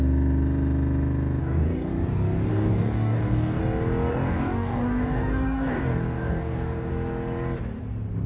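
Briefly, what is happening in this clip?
Camshaft-upgraded 5.7 L Hemi V8 heard from inside the cab: it idles and is held at raised revs while staging.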